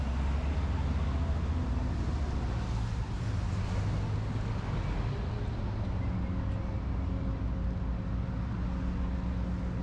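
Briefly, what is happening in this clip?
City street traffic with a vehicle's engine running close by.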